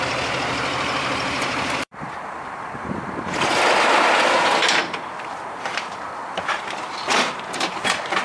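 A steady low mechanical hum from the running step van's refrigeration compressors and engine, cut off suddenly about one and a half seconds in. Then a cab door slides with a long scraping rush, followed by scattered clicks and knocks as someone settles into the driver's seat.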